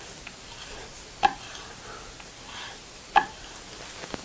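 A chisel worked on a strop: a few faint rubbing strokes, with two sharp clicks about two seconds apart as the steel tool is handled.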